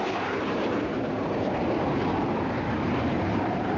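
Steady rushing noise from the jet engine of a Chengdu J-10 fighter operating close by on the airfield.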